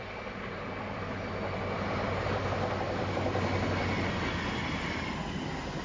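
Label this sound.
diesel locomotive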